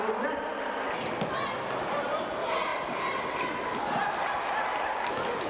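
A basketball bouncing on a hardwood gym floor during play, over the indistinct voices of players and spectators in the gym.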